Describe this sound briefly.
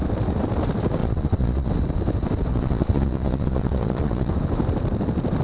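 Helicopter rotor and engine running hard through take-off and climb-out, a loud steady low rumble with a thin steady high-pitched whine over it.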